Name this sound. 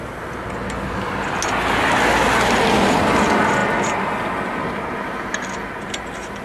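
passing car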